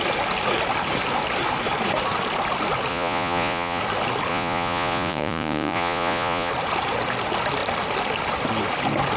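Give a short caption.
Shallow, clear stream running over stones in a steady rush, with a few sharp clicks here and there.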